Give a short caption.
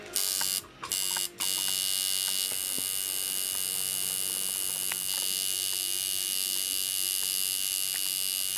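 Tattoo machine buzzing steadily as its needle inks dots into the skin.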